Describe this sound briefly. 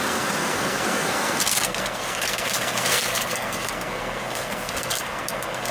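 A plastic zip-top bag crinkling and rustling as it is handled.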